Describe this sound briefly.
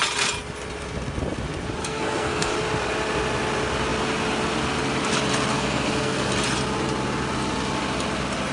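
Tractor engine running steadily under load, pulling a disc-type inter-row hoe through dry soil.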